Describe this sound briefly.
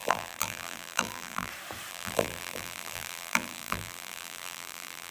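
Chicken pieces frying in hot oil with onions and garlic in a pan, sizzling steadily while a metal spoon stirs them, clinking and scraping against the pan.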